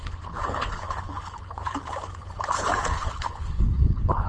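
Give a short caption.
A hooked trout splashing at the water's surface as it is scooped into a landing net.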